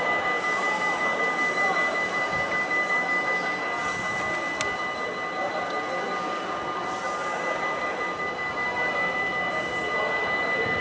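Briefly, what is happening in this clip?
Railway station platform ambience.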